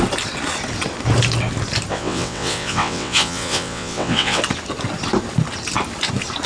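Several people eating rice with their fingers: scattered lip smacks, chewing and small clicks, with a brief low hum about a second in.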